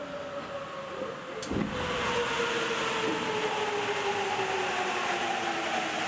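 Sapporo Tozai Line subway train running, a whine sliding slowly down in pitch over rumble and hiss. There is a sharp knock about one and a half seconds in, after which the hiss gets louder.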